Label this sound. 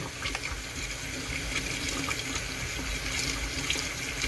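faucet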